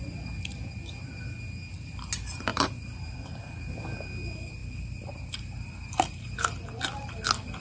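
Someone eating with a metal fork and spoon: short clicks and scrapes of cutlery on a plastic tray, several in quick succession near the end, with chewing. A steady high-pitched tone sounds behind it.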